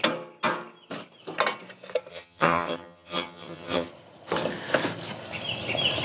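Wooden baton knocking a Siege Stove cross member's point through the side of a thin metal can, about two knocks a second with the can ringing after some of them, and grating metal as the tool is twisted to open each air hole.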